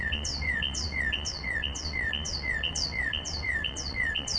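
Northern cardinal singing, a short downslurred phrase repeated steadily about twice a second.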